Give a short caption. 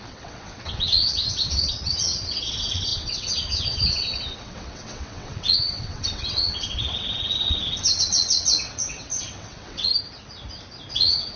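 Goldfinch mule, a European goldfinch × canary hybrid, singing a long run of rapid twittering trills and warbled phrases with only brief pauses.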